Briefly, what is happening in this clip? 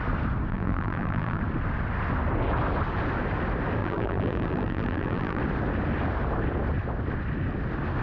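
Wind buffeting the microphone over water rushing along a small sailboat's hull.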